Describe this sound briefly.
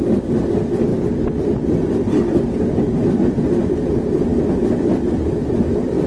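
Steady rumble of a moving tram on its rails.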